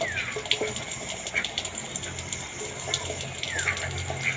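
Ducks dabbling and drinking in a shallow bowl of water, their bills making quick irregular splashing clicks. A few short falling chirps come through twice.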